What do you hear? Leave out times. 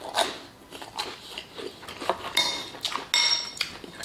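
Close-up biting and chewing of a crusty baguette soaked in beef stew, with crisp crunches and wet mouth noises.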